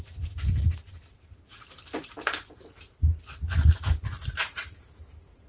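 Knife prying and scraping coconut meat out of broken pieces of shell over a metal bowl: a run of irregular clicks and scrapes with a few dull knocks.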